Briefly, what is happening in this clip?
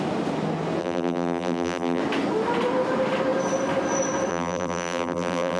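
Vintage electric tram heard from inside, running along street track with a steady rumble and clatter of wheels on the rails.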